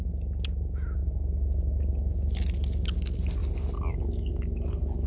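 Distant Boeing AH-64 Apache attack helicopter: a steady, low rotor drone with a pitched hum, growing slightly louder, with a few faint clicks over it.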